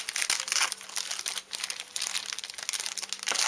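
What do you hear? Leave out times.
Clear plastic bags crinkling and rustling continuously as the figure's wrapped pieces are handled and opened.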